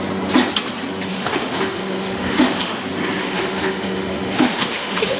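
Automatic microwave-popcorn bag packing machine running: a steady hum with a sharp clack about every two seconds as it cycles, and lighter clicks in between.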